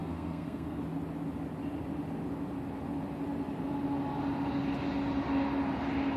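Diesel locomotive engines running as a train approaches: a steady low drone that slowly grows louder.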